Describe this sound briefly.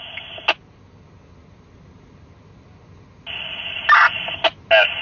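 Fire department two-way radio traffic.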